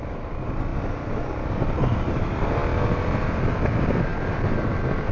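Indian FTR 1200's V-twin engine pulling hard under acceleration, its note rising and getting louder about half a second in, with wind rushing over the microphone.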